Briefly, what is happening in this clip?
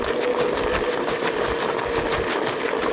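A vehicle motor running steadily with a constant whine over a hiss.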